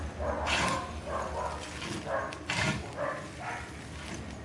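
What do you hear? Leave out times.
A metal shovel scraping up hot embers and tipping them onto a mud-sealed cooking pit.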